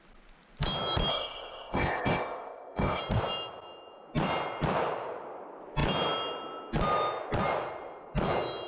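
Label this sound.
pistol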